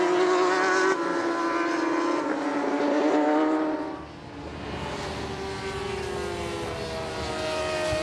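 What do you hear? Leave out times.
Several racing motorcycles at speed on a circuit, their engines revving high with the pitch repeatedly climbing and dropping.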